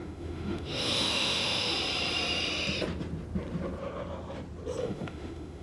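A long draw on a vape, heard as a steady hiss for about two seconds, then fainter breathing as the vapour is let out.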